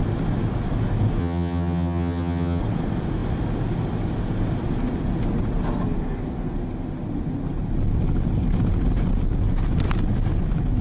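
Loud, steady road and wind noise of a car travelling at highway speed, mostly a deep rumble, picked up by a dashcam. There is a faint knock about six seconds in and a faint click about ten seconds in.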